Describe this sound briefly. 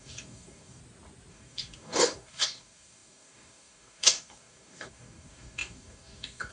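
Boiled crawfish being peeled by hand and eaten.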